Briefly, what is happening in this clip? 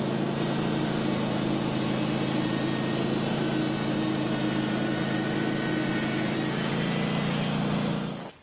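Band sawmill running steadily under load, its engine humming while the blade is fed slowly through a hard, knotty pine log; the saw is struggling, cutting as if through nails.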